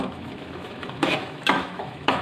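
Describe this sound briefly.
Metal spoon stirring in an aluminium pot, knocking and scraping against the pot at irregular intervals, over a steady sizzling hiss from the pumpkin and jaggery-syrup mixture cooking on the heat.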